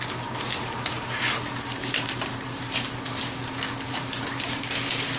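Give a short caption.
Newspaper bedding rustling and crinkling in short, scattered bursts as a mother dog and her newborn puppies shift about on it, over a steady low hum.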